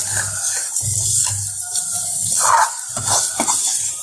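Metal spatula stirring fried cabbage balls through thick gravy in a steel kadai, with soft squelching and scattered scrapes against the pan. A louder stroke against the pan comes about two and a half seconds in.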